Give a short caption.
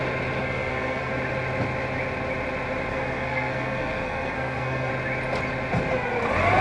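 Autocar Xpeditor front-loader garbage truck's diesel engine idling steadily.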